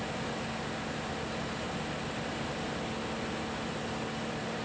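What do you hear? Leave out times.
Diesel locomotive idling: a steady engine hum with a droning tone over a hiss.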